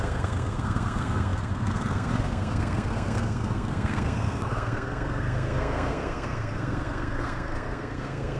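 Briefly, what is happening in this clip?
Royal Enfield Himalayan 450's single-cylinder engine running on the move, with wind rushing over the helmet microphone. A steady, loud rumble.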